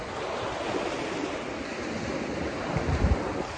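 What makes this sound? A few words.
waves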